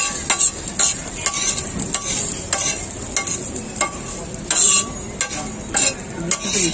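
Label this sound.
griddle frying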